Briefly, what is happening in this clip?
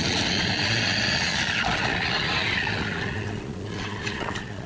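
Small electric RC car's motor whining as it drives on the road.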